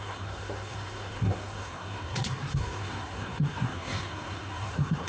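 Bendix 7147B washing machine filling at the start of a wash: water trickling and gurgling into the drum over a steady low hum, with two sharp clicks.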